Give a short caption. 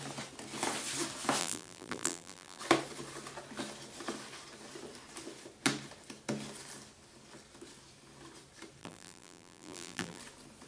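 Cardboard gift boxes handled on a tabletop and a gift ribbon untied: scattered knocks, taps and rustles of cardboard and ribbon, over a steady low hum.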